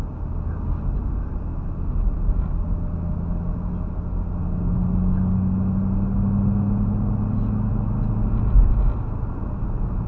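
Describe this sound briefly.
Car cabin noise while driving: a steady low engine hum and tyre rumble, heard through a dashcam's microphone.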